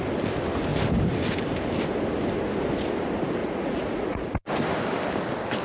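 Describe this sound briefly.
Footsteps walking on a forest path of pine needles and soil, with wind noise on the microphone.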